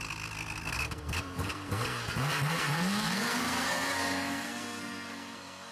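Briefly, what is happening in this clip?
Snowmobile engine running at idle close by.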